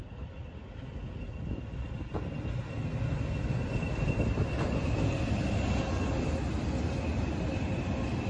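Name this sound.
diesel locomotive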